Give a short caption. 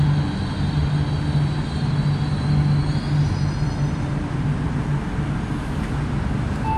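MTR Kwun Tong Line Q-Train pulling into the station and braking to a stop: a steady low rumble.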